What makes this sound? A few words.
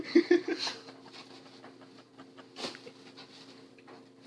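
dog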